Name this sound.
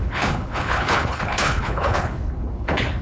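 scraping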